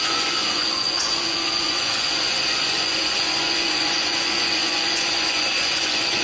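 Steady background hiss with a faint high-pitched whine and a low hum, and a few faint clicks.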